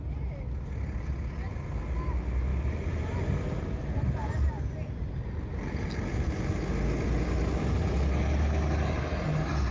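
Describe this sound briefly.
A heavy truck passing close by on the road.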